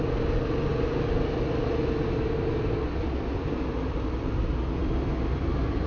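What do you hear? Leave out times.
Yamaha MT-07's parallel-twin engine running at a steady cruise, its pitch drifting slowly up and down with small throttle changes, under steady wind noise.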